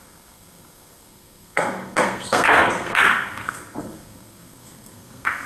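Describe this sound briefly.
Billiard shot.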